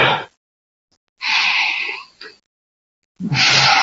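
A man breathing deeply in and out close to a headset microphone, in time with his movement: three short breaths, the first the loudest, with dead silence between them.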